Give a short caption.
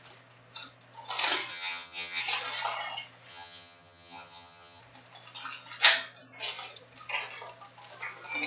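Trading cards being handled and sorted into stacks on a table. Cards slide and rustle against each other in irregular swipes, with sharp taps as the piles are set down and squared up.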